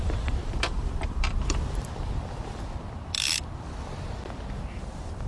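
Low, uneven background rumble on an open boat, with scattered light clicks and a brief hiss a little over three seconds in.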